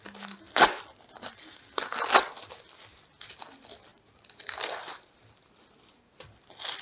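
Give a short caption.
Plastic wrapper of a sanitary pad being torn open and crinkled as the pad is unwrapped and handled, in irregular rustling bursts with a few sharp clicks.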